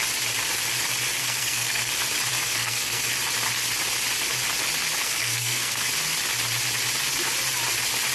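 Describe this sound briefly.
Spring-fed waterfall splashing down, a steady rushing hiss.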